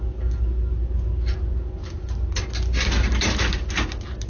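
Small clear plastic bags of diamond-painting drills handled in the hand: faint crinkling of the plastic and the tiny beads pattering as they shift, with a short cluster of crinkles about three seconds in.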